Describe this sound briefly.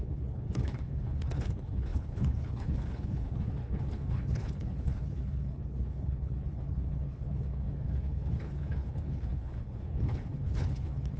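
Bus cabin noise while driving: a steady low rumble of engine and road noise.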